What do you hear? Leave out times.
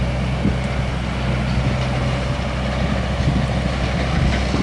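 A steady low engine hum, with one part of it dropping out briefly and coming back a few times.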